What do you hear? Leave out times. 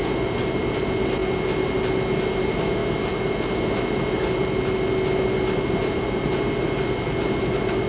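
Steady electrical hum and hiss.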